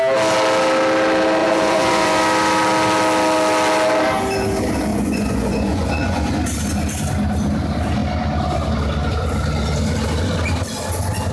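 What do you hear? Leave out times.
A train passing close by, led by EMD GP38-2 diesel locomotives with their 16-cylinder two-stroke engines.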